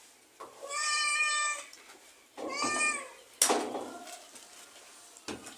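A cat meowing twice: a drawn-out meow about a second in and a shorter one that rises and falls near three seconds, followed by a sharp click.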